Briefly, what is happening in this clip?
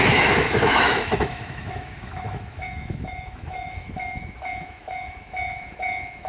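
Japanese railway level-crossing warning bell ringing with a fast, steady, repeating ding.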